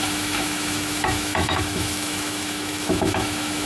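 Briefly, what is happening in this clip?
A spatula stirring scrambled egg and shrimp in a frying pan, over a steady sizzle.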